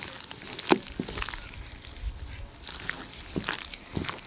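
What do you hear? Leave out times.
Gloved hand squeezing and kneading marinated raw chicken pieces in a plastic bowl.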